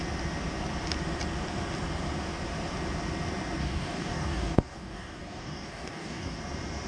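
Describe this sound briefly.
Steady rushing airflow and blower noise from a running HVAC fan powered box, with light clicks and one sharp knock from the filter being handled at the unit. The rush drops noticeably right after the knock.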